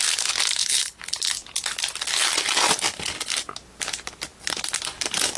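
A foil-wrapped Panini Select basketball card pack being torn open and peeled back by hand, its wrapper crinkling in several bursts with short pauses between.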